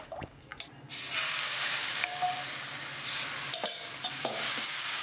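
Thin neer dosa rice batter hitting a hot nonstick pan and sizzling loudly, starting suddenly about half a second in after a few light clicks of the ladle against the steel batter vessel.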